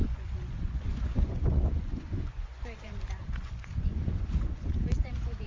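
Wind buffeting the microphone in an uneven low rumble, with small lake waves lapping and splashing against a rocky, pebbly shore.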